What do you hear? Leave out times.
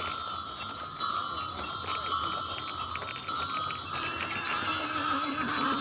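Harness bells on a team of draft horses jingling continuously as the horses pull a wagon along.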